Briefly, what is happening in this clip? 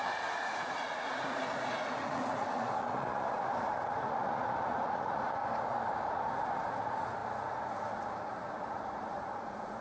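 Electric passenger train passing over a level crossing.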